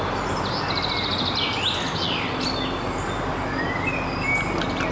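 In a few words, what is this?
bird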